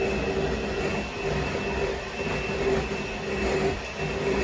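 Electric hand mixer running at a steady speed, its beaters whipping eggs and sugar in a bowl: a constant motor whine over a whirring rush.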